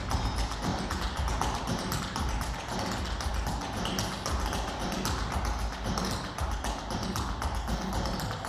academy of performig art, stepdancer
stepdancer rehearsing in the classroom of HAMU
17 November, ~10:00